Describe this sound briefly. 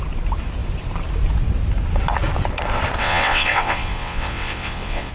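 Steady low wind rumble on the microphone.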